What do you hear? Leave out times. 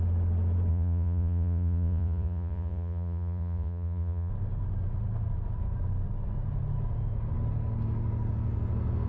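Peterbilt 389 semi truck's diesel engine running steadily under load.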